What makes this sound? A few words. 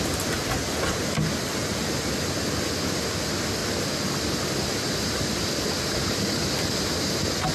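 tool strikes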